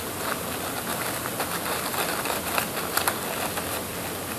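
Thin plastic wrapper crinkling and rustling in the hands as a phone's USB charging cable is pulled out of it: a scatter of faint crackles, busiest about halfway through.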